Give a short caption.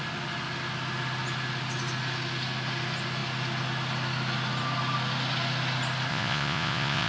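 An EMD SD70ACe diesel locomotive screaming as it works hard up a grade, a steady deep engine drone.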